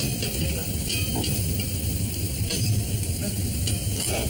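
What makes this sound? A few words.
clicks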